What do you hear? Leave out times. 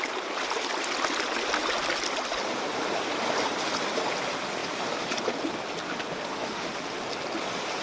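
Shallow rocky stream rushing and burbling over stones in a steady wash of water noise.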